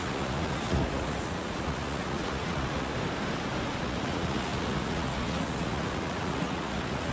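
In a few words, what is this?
river rapids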